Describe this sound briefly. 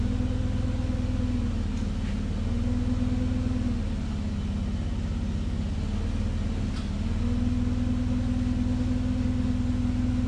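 Forklift engine running at a steady idle.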